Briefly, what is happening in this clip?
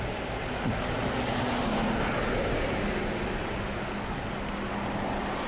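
Road traffic passing close by: a steady low rumble.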